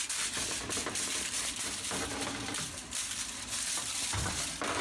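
Aluminium foil crinkling and crackling as it is handled close to the microphone.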